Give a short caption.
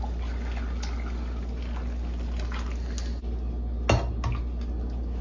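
Metal spoon clinking and scraping in a pot of chicken pieces in hot spiced water, with liquid sloshing as the pieces are stirred and turned.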